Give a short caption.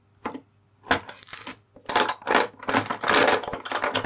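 Small tools and parts clattering and sliding about inside a tool drawer as it is slammed shut, after a stretch of scattered clicks and knocks.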